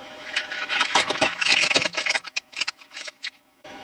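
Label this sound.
plastic crushing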